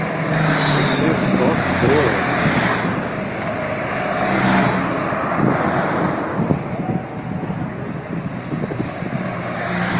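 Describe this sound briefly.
Police motorcycles of a motorcade escort riding past on a city street, their engines running steadily.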